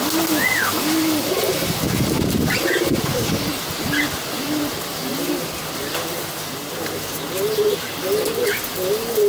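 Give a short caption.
Domestic pigeons cooing.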